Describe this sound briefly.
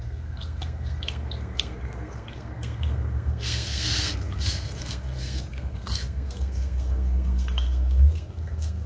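Golden retriever puppy chewing and licking a rubber Kong Puppy Pacifier stuffed with frozen puppy food: faint gnawing and wet licking with many small clicks of teeth on rubber.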